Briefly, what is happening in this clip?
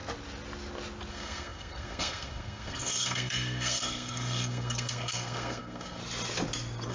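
Metallic clinks and rattles from a transmission fill funnel and dipstick being handled in a truck's engine bay, in two bursts.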